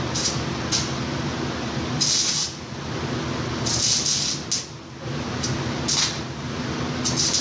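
Stick (shielded metal arc) welding arc crackling and sizzling, with uneven surges of hiss as the electrode burns against the steel, over a steady low hum.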